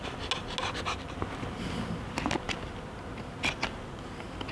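Bushcraft knife carving a green hazel stick: a series of short, irregular scraping cuts and clicks as the blade shaves wood from the edges of a notch.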